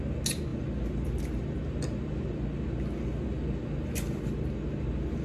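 Steady low room hum with a few faint, brief clicks.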